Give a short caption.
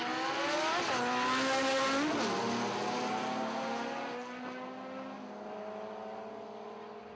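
Two tuner drag cars launching from the line and accelerating hard down the strip.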